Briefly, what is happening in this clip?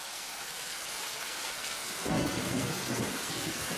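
Steady rain fading in.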